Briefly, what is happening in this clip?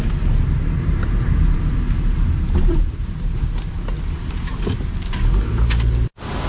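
Car cabin road and engine noise while driving slowly, a steady low rumble.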